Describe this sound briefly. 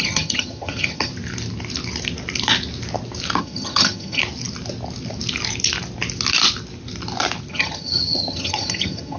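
A dog crunching and chewing on a chicken foot.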